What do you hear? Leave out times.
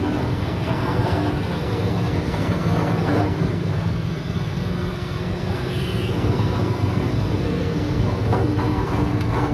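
Electric countertop blender motor running as it mixes cold coffee.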